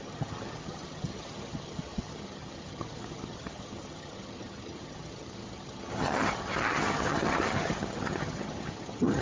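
Low background with a few faint ticks, then, about two-thirds of the way in, a couple of seconds of loud rustling and handling noise as the angler moves his arms in his jacket inside the small ice-fishing tent.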